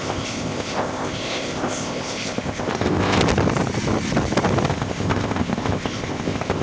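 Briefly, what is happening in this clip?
Hazara Express passenger train running along the track.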